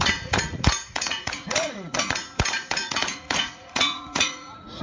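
Rifles fired in quick succession at steel plate targets: a rapid, uneven run of sharp cracks, each hit followed by the ringing clang of the struck steel.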